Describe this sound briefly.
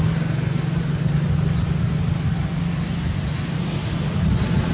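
Steady low engine-like rumble that swells and fades gently, under a constant thin high-pitched whine.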